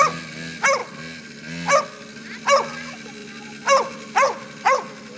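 A dog barking repeatedly, about eight short sharp barks at an uneven pace, a couple of them closer together near the end.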